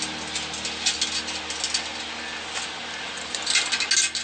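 Light metal clicks and clinks of hand work on a metal electrical switch box, with a screwdriver turning screws on it; the clicking grows louder and denser about three and a half seconds in.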